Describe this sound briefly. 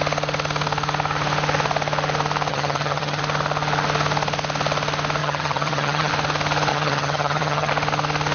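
RotorWay Exec 90 light helicopter hovering low, its piston engine and rotor running at a steady drone with a constant low hum and no change in pitch or level.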